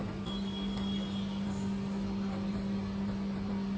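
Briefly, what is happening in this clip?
Steady electric machine hum, an even low drone.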